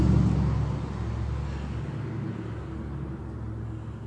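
Low rumble with a steady hum, loudest in the first second and then easing to a quieter, steady level.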